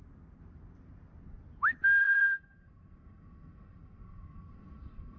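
A person whistling to call a cat: about one and a half seconds in, a quick upward-sliding note, then one steady held note lasting about half a second.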